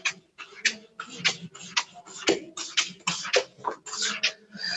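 Whiteboard duster scrubbing across a whiteboard in quick, irregular strokes, about two or three a second.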